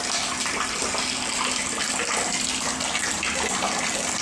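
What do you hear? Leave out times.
Water leaking from the ceiling falls in a thin stream into a plastic bucket on the floor: a steady splashing trickle with many small drips.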